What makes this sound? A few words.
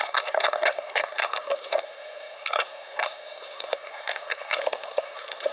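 knife whittling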